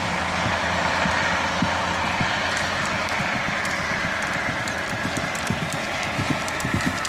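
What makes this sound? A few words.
horse hooves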